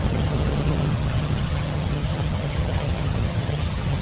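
Wind buffeting the microphone: a steady, gusting low rumble of noise.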